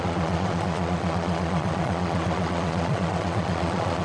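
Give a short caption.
Small diesel switcher locomotive's engine running steadily and loud, with a deep low rumble, as it hauls a train of passenger cars at walking pace.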